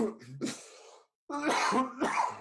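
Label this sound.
cough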